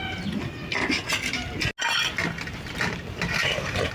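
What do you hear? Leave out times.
Fingers scraping and pressing rice against stainless steel plates.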